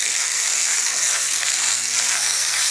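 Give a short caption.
Motorized equine dental float on a Dremel-type motor grinding a horse's cheek teeth: a steady high-pitched grinding whir over a low motor hum.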